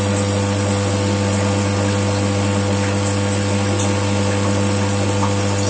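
Steady low electrical hum that does not change.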